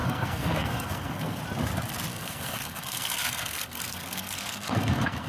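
Aerial firework shells bursting: a sharp boom right at the start that rolls on as a low rumble, then another cluster of booms about four and a half seconds in.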